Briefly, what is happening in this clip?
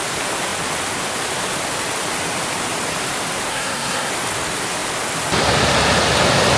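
Steady rushing noise of a waterfall and its stream.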